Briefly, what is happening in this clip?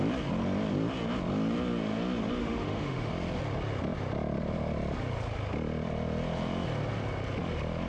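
Yamaha YZ450F dirt bike's single-cylinder four-stroke engine, revving up and down again and again as it is ridden hard through tight trail sections.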